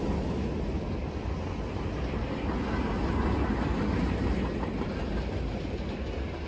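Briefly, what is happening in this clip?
Freight train cars, covered hoppers and tank cars, rolling steadily past: a continuous rumble with wheels clicking over the rail joints.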